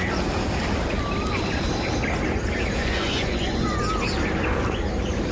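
Birds calling in the trees: a short swooping whistle sounds twice, with scattered high chirps and a brief sharper note right at the start, over a steady outdoor hiss.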